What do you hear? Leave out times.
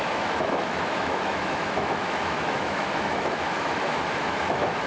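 Running noise inside an 81-765/766/767 metro car at speed: a steady rumble and rush of wheels on rail that holds even throughout.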